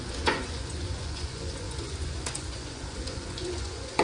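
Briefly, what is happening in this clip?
Food frying in hot oil in a pan.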